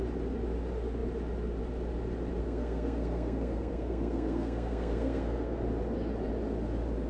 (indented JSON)
{
  "title": "Poznan, express tram line, Plaza Mall to Solidarnosci Avenue - tram ride",
  "date": "2012-07-18 10:52:00",
  "description": "the cartridge bursts with a squall of intricate metallic rattle, deep drone, and massive swooshes",
  "latitude": "52.44",
  "longitude": "16.92",
  "altitude": "84",
  "timezone": "Europe/Warsaw"
}